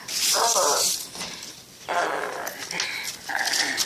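A child's voice making monster roar noises in three short bursts: about half a second in, about two seconds in, and near the end.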